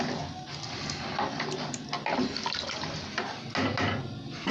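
A metal spoon stirring broth in a metal cooking pot, knocking against the pot several times, with liquid sloshing.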